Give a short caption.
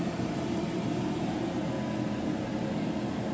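A steady mechanical hum with a few level low tones, over a light hiss of breaded chicken strips frying in hot oil in a pan.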